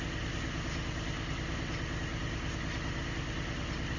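A steady low hum with no other distinct sounds.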